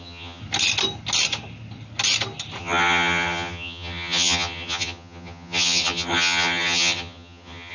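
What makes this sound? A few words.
ratchet wrench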